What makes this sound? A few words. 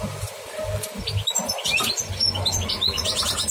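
canary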